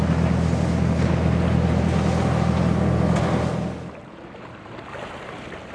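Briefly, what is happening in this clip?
Center-console boat's engines running at speed past the jetty, a steady drone over the hiss of spray and choppy water.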